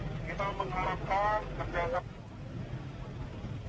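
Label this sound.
street noise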